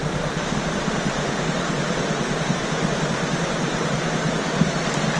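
Steady rush of a shallow stream running over stones.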